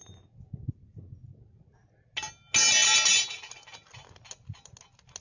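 A loud metallic clang with ringing tones about halfway through, fading over about a second, then light clicks and rattles as the steel bar and chain of a chainsaw attachment are handled against the angle grinder head.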